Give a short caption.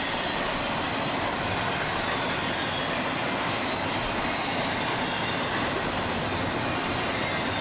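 Double-stack intermodal freight cars passing close at speed: a steady loud rolling clatter of steel wheels on the rails.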